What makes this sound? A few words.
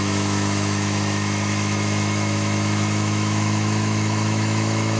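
fire pump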